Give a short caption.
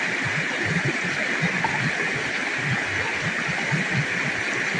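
A shallow stream running over rocks.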